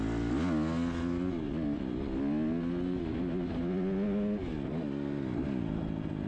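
Dirt bike engine on the move, revving up and easing off again and again, its pitch rising and falling about once a second as the throttle is opened and closed.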